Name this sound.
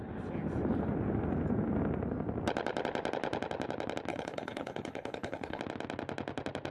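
gunfire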